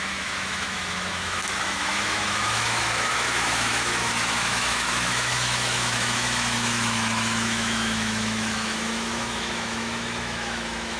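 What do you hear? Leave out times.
UAZ-469 off-roader's engine working under load as it drives through deep mud and standing water, its note rising and falling with the throttle.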